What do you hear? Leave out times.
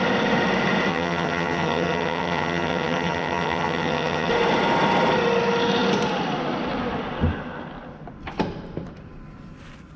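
Radial drill press cutting into a metal plate.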